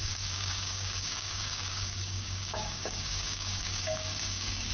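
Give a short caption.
Sliced crab balls sizzling in hot oil in a ceramic-coated frying pan: a steady frying hiss with occasional light knocks from a wooden spatula against the pan.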